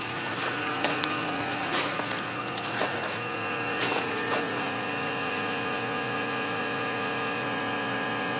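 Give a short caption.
Electric air compressor running with a steady buzzing hum.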